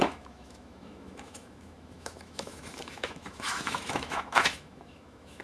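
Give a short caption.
Hands handling small objects close to the microphone.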